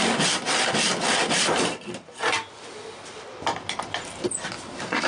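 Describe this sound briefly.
Hand saw cutting through a wooden board, in three long runs of rapid back-and-forth strokes, with quieter stretches of scattered light knocks between them.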